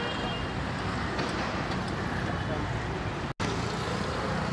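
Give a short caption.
Steady street traffic noise with indistinct voices, and occasional car horn toots.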